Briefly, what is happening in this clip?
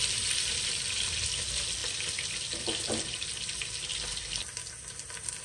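Sliced onions sizzling in about a cup of hot oil in a pot, a steady hiss that slowly dies down. The onions are being fried to a light brown.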